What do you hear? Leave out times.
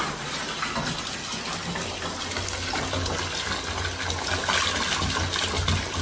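Bath mixer tap running, a steady stream of water pouring into a partly filled bathtub.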